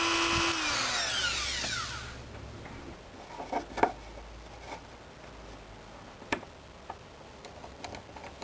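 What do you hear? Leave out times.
Jeweller's rotary tool with a small bur, running against a cast silver ring to grind and finish it. Its whine sweeps down and back up in pitch several times.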